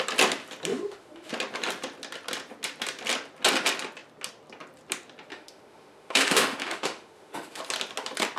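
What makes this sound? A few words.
candy pouring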